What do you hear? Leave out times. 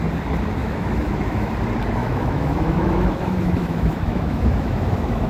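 Town-centre traffic: vehicle engines running in a steady low rumble.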